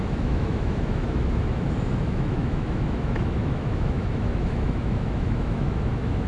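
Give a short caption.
Steady city street noise: a continuous low traffic rumble over wet streets, with no distinct events standing out.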